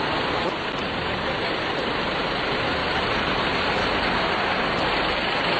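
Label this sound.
tsunami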